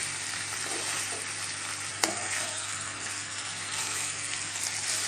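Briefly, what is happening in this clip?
Marinated chicken pieces sizzling in melted butter in a nonstick pan while a metal spatula stirs and turns them.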